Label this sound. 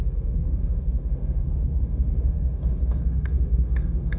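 phone keypad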